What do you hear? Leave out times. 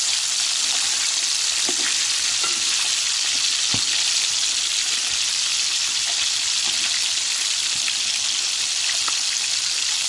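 Pieces of bream sizzling steadily in hot oil in a frying pan, with light scrapes and taps of a metal utensil as the pieces are moved around.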